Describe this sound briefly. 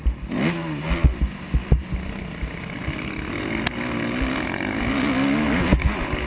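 Motocross dirt bike engine revving up and down again and again as the rider accelerates and backs off around the track, heard from a helmet-mounted camera, with low thumps and rumble on the microphone throughout.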